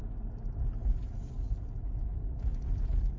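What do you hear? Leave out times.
Inside a Toyota Fortuner SUV on the move on a wet road: a steady low rumble of engine and tyres.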